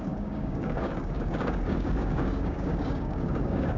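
Tram running along street track, heard from inside the driver's cab: a steady low rumble of wheels on rail and running gear, with a few short knocks and rattles.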